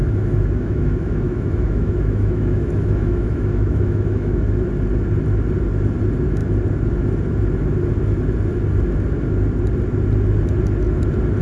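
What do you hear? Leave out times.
Passenger ferry's engines running steadily at cruising speed, a continuous low drone with a few held tones, under a steady rush of water and wind, heard from on board.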